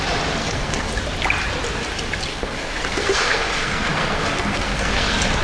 La Coupole Intérieur Helfaut, France - La Coupole - Intérieur
France métropolitaine, France, 16 February 2022, ~16:00